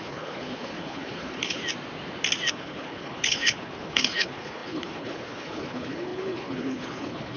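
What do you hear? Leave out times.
Steady rush of running water from a river.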